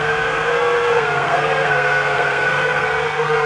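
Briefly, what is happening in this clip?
Multirotor drone's electric motors and propellers whining steadily.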